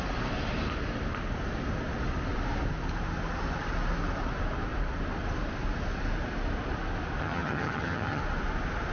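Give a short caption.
Downtown street traffic: the steady engine and tyre noise of passing vehicles.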